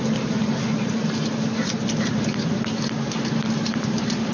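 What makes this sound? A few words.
cat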